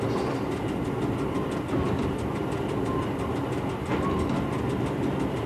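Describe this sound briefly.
Rebuilt Y1 railcar's Volvo diesel engine running steadily under way, with wheel and rail noise, heard from inside the driver's cab.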